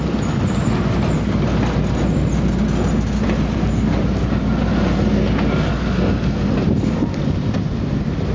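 Freight train of loaded flatcars rolling past on yard track: a steady rumble of steel wheels on rail with a low drone underneath and a few scattered clicks from the wheels.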